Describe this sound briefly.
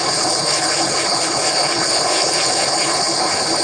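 Gas soldering torch burning with a steady hiss, heating silver solder paste on a watch-case lug joint.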